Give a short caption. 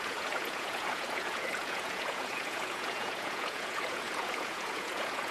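Running water in a stream, a steady, even rush with no breaks.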